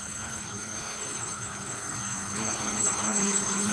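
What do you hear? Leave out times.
Electric RC foam plane's Scorpion SII-2208 1100KV brushless motor and 9x4.7 propeller buzzing in flight, its pitch wavering with the throttle.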